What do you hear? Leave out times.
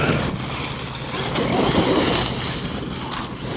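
Traxxas Maxx V2 RC monster truck driving across grass.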